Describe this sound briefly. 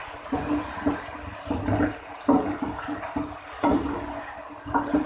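Chicken, potatoes and spices frying in oil in a handi (cooking pot): a steady sizzle, with a spoon scraping and knocking against the pot at irregular moments as the masala is stirred. The chilli in it is starting to catch and burn.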